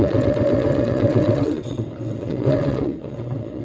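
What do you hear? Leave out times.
Electric sewing machine stitching through two layers of fleece in two spells.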